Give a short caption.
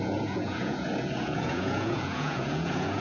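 Off-road pickup engines revving hard under load in deep mud, the revs rising and falling over and over as the trucks churn through the pit.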